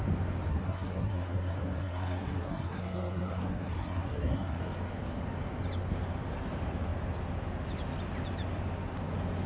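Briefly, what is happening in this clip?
Low steady engine drone from ships passing close by.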